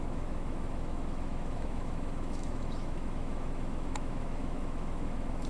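Steady low rumble of outdoor background noise with a faint steady hum, and a few faint, brief high-pitched sounds.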